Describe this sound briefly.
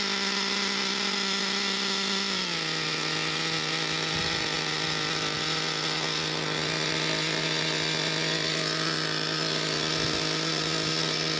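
XTM 457 nitro engine of a 1/8 scale monster truck running steadily at a fast idle just after starting.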